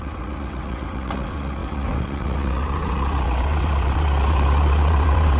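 Farmtrac 6055 tractor's diesel engine running steadily under load as it hauls a heavily loaded trailer, getting louder about two seconds in and rising further as it drives forward up the rough slope.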